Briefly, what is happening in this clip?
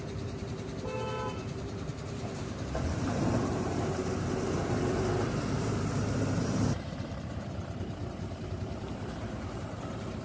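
Heavy goods trucks' diesel engines running in slow, jammed traffic.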